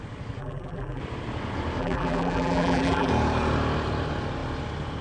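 A motorcycle passes on the road: its engine grows louder, peaks about three seconds in, then fades away, over a steady low rumble.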